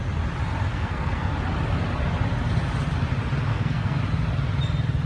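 Steady low outdoor background rumble with a faint hiss, with no distinct events.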